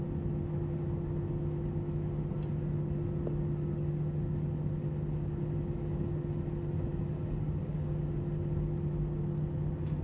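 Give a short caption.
Cabin noise of a jet airliner taxiing: the engines' steady idle hum, a low drone with a fainter higher tone over it, and a low rumble from rolling along the taxiway. A few faint ticks come and go.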